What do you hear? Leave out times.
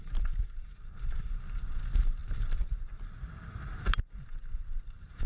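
Downhill mountain bikes on a dirt trail.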